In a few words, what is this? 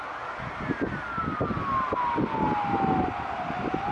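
ambulance siren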